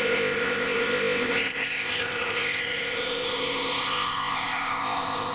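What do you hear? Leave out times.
Electric combination woodworking machine running, its side spindle cutter spinning as wood is fed into it, with a steady whine. The sound changes abruptly a few times.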